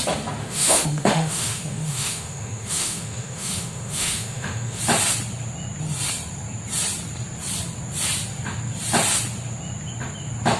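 Stick broom sweeping a dirt yard: brisk scratchy swishes, roughly one stroke a second and unevenly spaced. A faint steady high insect whine runs underneath.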